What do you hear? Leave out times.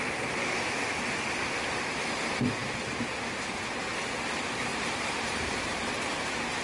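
Steady rain falling, an even hiss.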